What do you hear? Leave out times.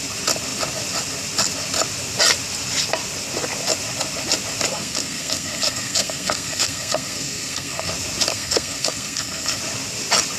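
Cleaver chopping leafy greens on a wooden board.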